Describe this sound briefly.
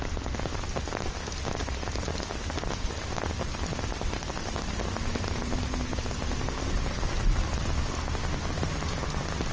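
Rain falling on an umbrella overhead, many separate drops ticking on the canopy, over a steady low rumble of street traffic.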